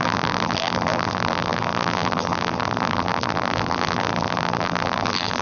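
Steady outdoor background noise with no clear source, broken by two short, sharp higher sounds, one about half a second in and one near the end.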